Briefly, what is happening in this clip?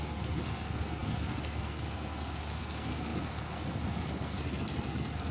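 Marine diesel engines running, a steady low drone and rumble.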